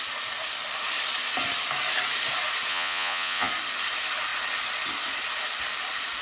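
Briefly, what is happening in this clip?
Wet curry masala paste frying in hot oil in a metal pot: a steady sizzle that eases slightly as it fries down, while a spoon stirs it. A few sharp clicks of the utensils knocking against the pot.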